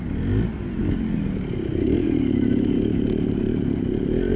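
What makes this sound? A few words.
motorcycle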